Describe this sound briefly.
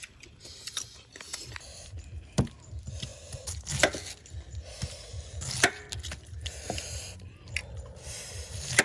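Repeated sharp knocks and cracks at an uneven pace, with short bursts of scraping between them and a low rumble underneath.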